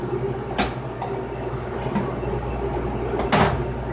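Kitchen items knocked and clicked as they are handled on the counter: a light knock about a second in and a louder one near the end, over a steady low hum.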